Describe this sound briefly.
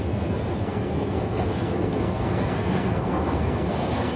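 Passenger train pulling into a station, its carriages rolling slowly past close by with a steady low rumble.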